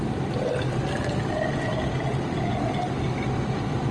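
Hot water poured in a thin stream from a foam cup into a glass graduated cylinder. The pitch rises slightly as the cylinder fills.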